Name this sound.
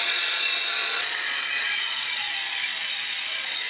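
angle grinder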